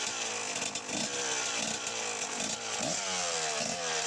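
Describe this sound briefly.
1999 KTM 125 SX two-stroke single-cylinder engine, freshly rebuilt top and bottom end, being blipped on the throttle: it revs up and drops back about a dozen times in quick succession.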